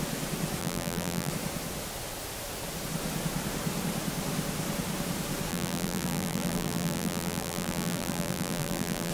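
Steady rushing hiss with a low rumble underneath and no distinct events, dipping briefly about one and a half seconds in.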